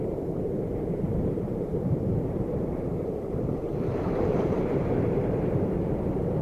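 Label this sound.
surf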